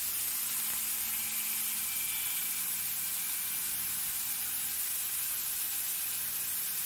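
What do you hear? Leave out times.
CNC machining center milling an aluminium plate with a small end mill, ramping down into the cut, under a steady hiss of coolant mist spraying at the tool. A low machine hum runs beneath it.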